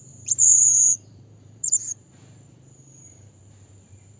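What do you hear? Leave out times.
Blue-crowned hanging parrot (serindit) giving short, sharp, very high-pitched calls at irregular intervals.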